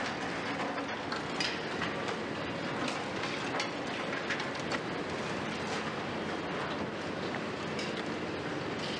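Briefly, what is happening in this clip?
High-reach demolition excavator working on a concrete high-rise: a steady rumble of the machine with frequent sharp cracks and clatters of breaking concrete and falling debris.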